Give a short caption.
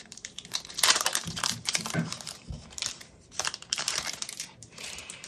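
Foil Match Attax card pack being torn open and crinkled by hand.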